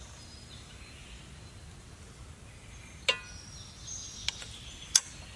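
Birds chirping over a steady low outdoor rumble, with three sharp taps in the second half, the first and last the loudest: a wooden spoon knocked and set down on a wooden board.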